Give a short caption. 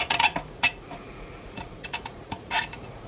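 Soldering iron tip scraping and tapping at the solder joints of a capacitor on an ECM circuit board while desoldering it, in about five short bursts of rapid metallic clicking.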